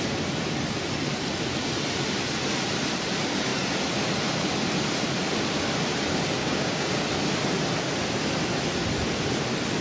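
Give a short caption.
Hurricane wind and rain rushing steadily through tall trees, a loud unbroken roar of noise at the height of the storm.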